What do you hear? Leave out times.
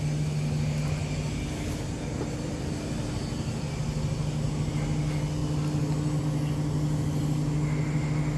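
ACE DI 6565 tractor's diesel engine idling steadily.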